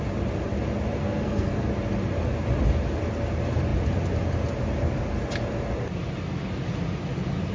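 Steady road and engine noise inside a car cabin at highway speed, a low even rumble, with a faint steady tone that stops about six seconds in.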